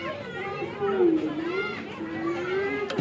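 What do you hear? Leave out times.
Overlapping voices of adults and children chattering, with no other clear sound standing out.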